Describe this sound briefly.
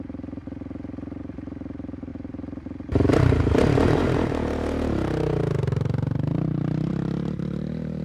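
Honda CRF450R single-cylinder four-stroke dirt bike engine: a steady idle-like hum.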